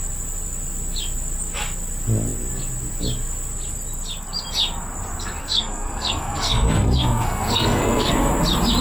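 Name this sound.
bird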